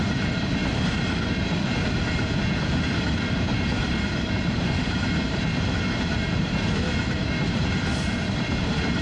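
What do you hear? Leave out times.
Coal hopper wagons of a long freight train rolling past close by: a steady low rumble of steel wheels on rail, with a constant high whine over it.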